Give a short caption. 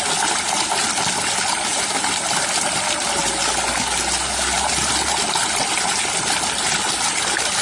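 Flowing water trickling steadily.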